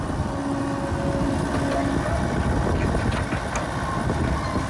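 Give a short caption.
Hitachi compact excavator's diesel engine running under load as the machine digs and swings, its note rising and falling as the hydraulics work, with a few sharp knocks.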